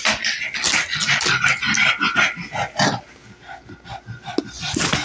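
A small dog's quick, uneven breathing and snuffling sounds close to the microphone, with a faint whine.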